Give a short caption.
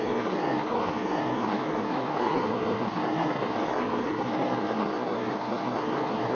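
Whitewater rapid rushing steadily, an even noise that does not break or change.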